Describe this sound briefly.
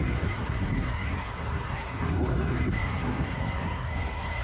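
Case IH 8250 Axial-Flow combine on tracks running under load while harvesting corn: a steady engine and threshing-machinery drone with a continuous high whine. Wind buffets the microphone.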